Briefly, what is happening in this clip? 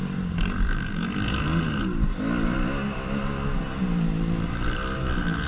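A 2014 Honda CRF 250 motocross bike's single-cylinder four-stroke engine, heard close up from the rider's helmet, revving up and backing off again and again as the rider works the throttle around the track.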